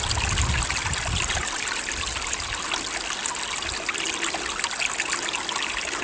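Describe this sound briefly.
A small creek running steadily through snowy, rocky ground.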